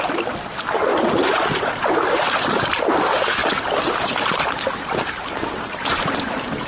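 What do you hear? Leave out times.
A person wading through shallow stream water.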